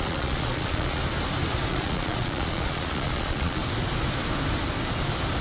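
Small waterfall pouring in a curtain over a rock ledge and splashing onto a boulder and pool below: a steady, unbroken rush of falling water.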